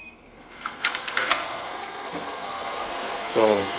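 Deebot N78 robot vacuum giving a short single beep as it is started, then a few clicks and its small suction fan and brushes spinning up into a steady, fairly quiet whir with a faint rising whine.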